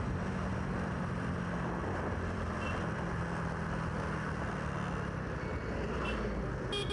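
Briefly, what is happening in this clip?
Motorcycle engine running under way, its pitch stepping up and down with throttle and gear changes, over a steady rush of wind and road noise.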